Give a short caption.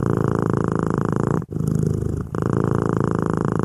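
Domestic cat purring steadily.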